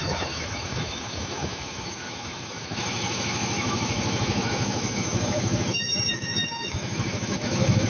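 Large sawmill band saw ripping santol (kecapi) wood into beams and rafters, the blade running through the board with a loud steady noise. The noise eases twice in the second half, when a thin high whine from the running blade comes through.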